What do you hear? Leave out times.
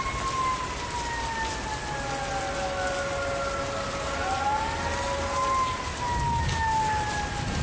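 Steady rain falling in a city street, with a siren wailing over it in two slow rise-and-fall sweeps.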